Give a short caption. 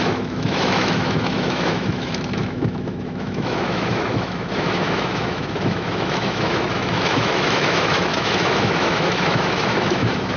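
Heavy rain pelting a car's roof and windscreen in a thunderstorm, heard from inside the car as a dense patter of drops.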